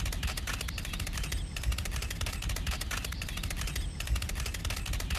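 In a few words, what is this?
clicking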